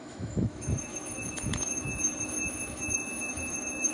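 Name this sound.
bell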